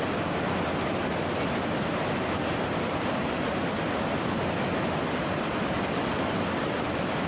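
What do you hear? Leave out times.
Whitewater rapids rushing steadily, a constant churning water noise with no breaks.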